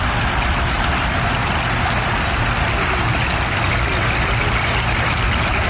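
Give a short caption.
Fountain pool water running and trickling steadily.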